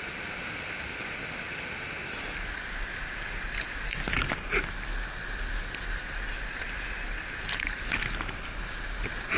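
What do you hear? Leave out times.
Steady faint rush of a flooded, fast-flowing creek.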